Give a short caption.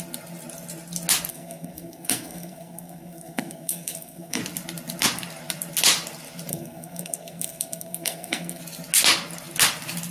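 Logs burning in a fireplace, crackling with irregular sharp pops and snaps, a few of them loud, over a faint low hum.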